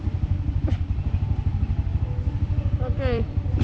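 Small motorbike engine running steadily close by, a low, rapid chugging that holds even throughout. A voice speaks briefly near the end.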